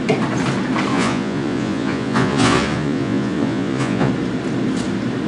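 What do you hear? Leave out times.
Scattered light knocks and clinks of household handling.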